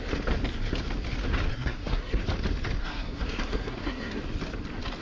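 Electric mountain bike being ridden over a dirt trail: tyre noise with a constant crackle of clicks and rattles from the bike, and wind rumbling on the microphone.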